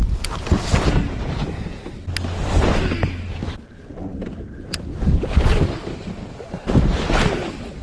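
Lake water lapping and slapping against a fishing kayak's hull, with wind buffeting the microphone in uneven gusts. A few sharp clicks come through now and then.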